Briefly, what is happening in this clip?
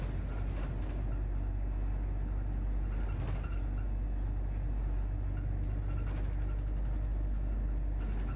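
Diesel bus engine heard from on board.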